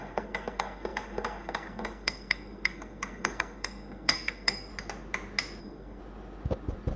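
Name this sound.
spoon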